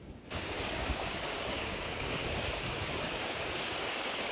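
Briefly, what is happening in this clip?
A low rumble.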